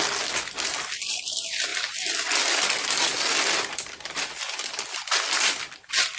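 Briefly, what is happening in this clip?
Thin clear plastic polybag crinkling and rustling as a folded T-shirt is handled and pulled out of it, in irregular bursts with short lulls.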